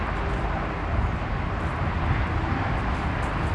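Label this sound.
ambience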